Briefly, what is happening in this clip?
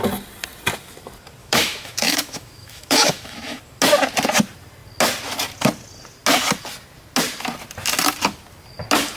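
Hand saw cutting through a green bamboo pole in fast, even strokes.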